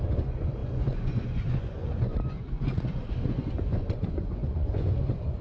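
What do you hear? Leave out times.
Railroad cars rolling directly overhead.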